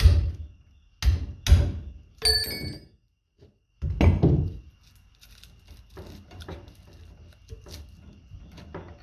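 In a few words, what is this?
metal tool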